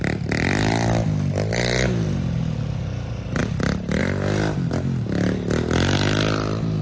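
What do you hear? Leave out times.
A 200 cc dirt bike's engine under way, its note rising and falling again and again as the rider accelerates and shifts.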